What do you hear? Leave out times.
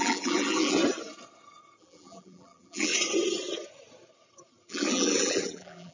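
Hand milking of a buffalo.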